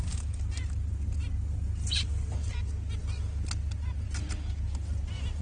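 Zebra finches calling in an aviary: many short, overlapping chirps and calls, over a steady low hum.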